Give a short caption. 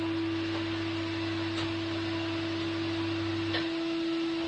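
Electric projector lift running as it raises the projector platform, with a steady hum.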